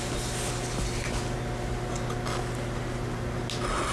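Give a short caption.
A cardboard box being opened, with irregular scraping and scratching as a blade works along the tape and cardboard and the flaps are pulled back.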